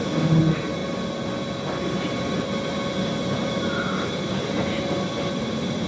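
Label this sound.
air conditioning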